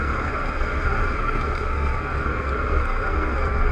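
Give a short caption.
ATV engine running steadily at a cruising pace while the quad rides a dirt trail, with low wind rumble on the microphone.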